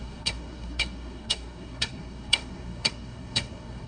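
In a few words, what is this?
clock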